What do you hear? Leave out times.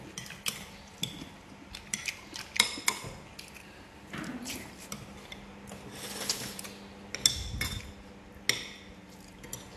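Metal spoons and forks clinking and scraping against ceramic plates and a soup bowl as people eat, in irregular short taps, over a steady low hum.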